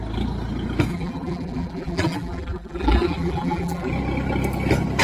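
Engine of a farm hauler loaded with rice sacks, labouring as it climbs a steep bank. It runs louder and heavier about two and a half seconds in, with several sharp clanks from the cart.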